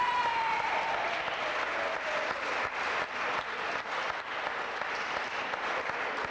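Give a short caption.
Audience applauding steadily.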